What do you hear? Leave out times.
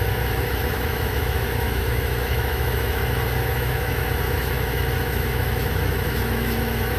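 An engine running steadily at idle: a constant, even hum with no change in speed.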